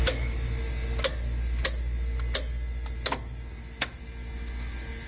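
The hum of compressors on a refrigeration compressor rack drops away in steps as they shut off. There are about six sharp clicks of the contactors in the rack's control panel dropping out, one every half second to second.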